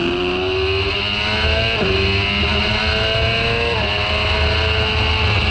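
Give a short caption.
Sport motorcycle engine at full speed on track, its pitch climbing under throttle and dropping in quick steps at upshifts.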